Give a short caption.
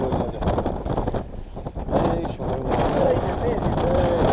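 Steady wind rumble on the microphone, with muffled voices talking now and then.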